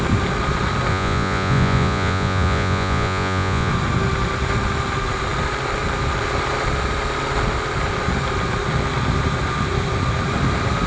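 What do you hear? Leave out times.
Multirotor drone's electric motors and propellers whirring with a steady whine that wavers slightly in pitch, with gusty wind rumble on the onboard microphone.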